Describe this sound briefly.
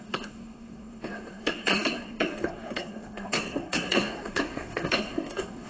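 Metal spoon stirring a wet paste in a small dish, clinking and scraping against the sides in quick, irregular strokes.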